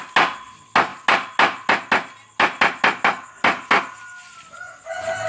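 Chopping on a wooden block: about fourteen sharp knocks in quick uneven runs, stopping about three and a half seconds in. A rooster starts crowing about four and a half seconds in.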